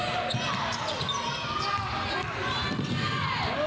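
Basketball bouncing on a hardwood court, a few sharp strikes, over the steady noise of a crowd and voices in an arena.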